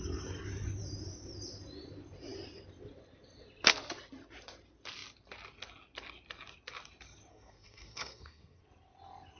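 A single sharp snap of a slingshot being fired, about four seconds in, then irregular crunching footsteps and rustling through dry leaves and brush. Birds chirp faintly at the start.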